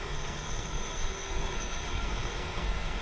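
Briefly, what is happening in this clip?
Motorcycle engine running as it rides through traffic, its pitch rising and falling with the throttle, under a heavy low rumble of wind buffeting the action camera's built-in microphone.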